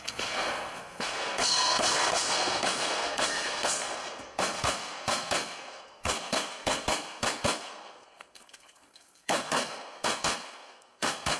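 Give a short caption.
Handgun firing in rapid strings: about thirty sharp shots in quick bursts.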